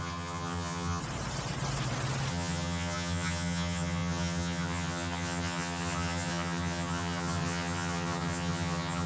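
A vehicle driving through a flooded street: a low engine hum under a steady hiss of splashing floodwater and rain, swelling to its loudest about three to four seconds in.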